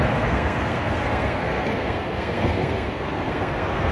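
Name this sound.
ocean waves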